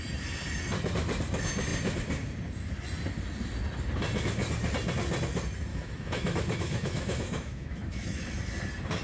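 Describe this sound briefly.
Freight train cars rolling past close by, mostly tank cars and a loaded centerbeam flatcar: steel wheels clacking on the rails under a steady rumble.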